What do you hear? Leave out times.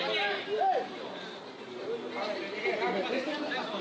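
Several people talking at once in overlapping chatter, with a couple of louder voices standing out.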